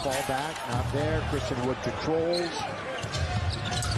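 Basketball game broadcast audio playing low: a commentator talking over arena crowd noise, with a basketball bouncing on the court.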